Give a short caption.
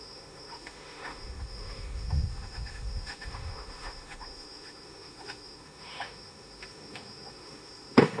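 Insects chirring steadily and high throughout.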